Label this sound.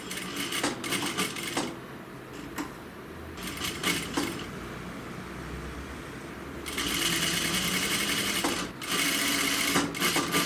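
sewing machine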